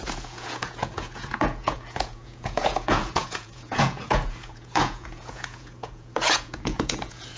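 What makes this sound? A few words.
plastic wrap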